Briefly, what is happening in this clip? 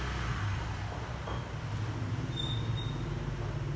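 Steady low background rumble, with a few faint clicks as the shoe and its paper tag are handled.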